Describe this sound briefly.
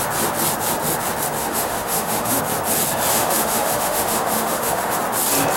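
Paint roller on an extension pole rolling wet paint across a deck floor.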